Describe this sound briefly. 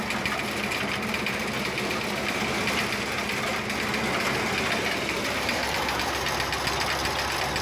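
Engine-driven corn sheller running steadily while it shells corn, with a continuous loud machine noise and shelled kernels pouring out of the chute.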